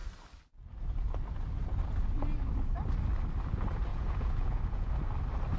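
Wind buffeting the camera microphone outdoors, a steady low rumble that starts after a cut about half a second in.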